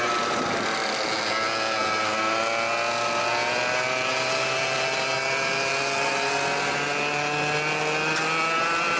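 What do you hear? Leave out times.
Go-kart engine running hard.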